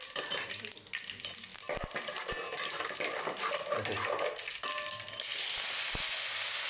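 A steel ladle scrapes and knocks in an aluminium pot of tempering spices frying in a little oil. About five seconds in, a loud, steady sizzle starts as chopped onions, tomatoes and green chillies hit the hot oil.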